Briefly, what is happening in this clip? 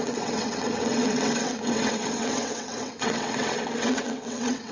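A turning tool cutting a spinning blank of hawthorn burl cast in epoxy resin on a wood lathe: a loud, steady scraping hiss as shavings come off.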